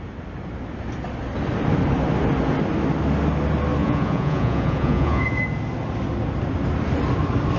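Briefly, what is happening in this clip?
Articulated low-floor city tram running past close by on street track: a steady rumble of steel wheels on embedded rails, with a few short high wheel squeals.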